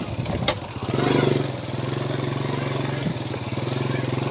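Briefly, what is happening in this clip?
Motorcycle engine running steadily while riding, with wind and road noise.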